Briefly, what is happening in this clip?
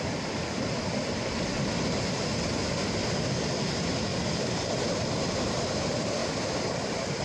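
Ocean surf breaking and washing up the beach: a steady rush that swells and eases as the waves come in.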